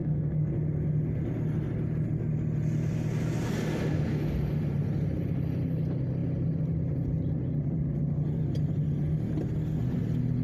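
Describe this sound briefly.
Steady low hum of a car's engine and tyres heard from inside the cabin while driving.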